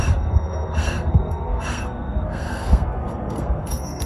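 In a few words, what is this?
breathing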